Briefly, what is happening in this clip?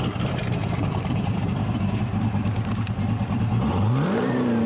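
GM Performance Parts LS3 376/525 crate V8 with stainless shorty headers and side-exit exhaust idling.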